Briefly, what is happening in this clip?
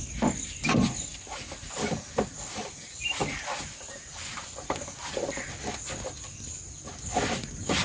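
A cloth wiping over tractor bodywork and the steering wheel and dashboard, heard as faint, irregular rubbing strokes and small knocks.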